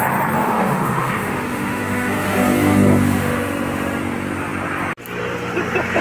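A motor engine running with a steady hum; its pitch rises and falls around the middle. The sound drops out for an instant about four and a half seconds in, then the steady hum goes on.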